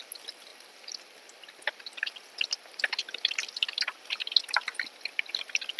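Oil sizzling and crackling as a batch of small donuts deep-fries in a pot: a dense patter of tiny pops that grows busier from about three seconds in.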